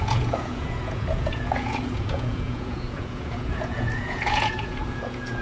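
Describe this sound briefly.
Scattered small clicks and crinkles as a paper drink cup and paper wrappers are handled close to a microphone, over a steady low hum.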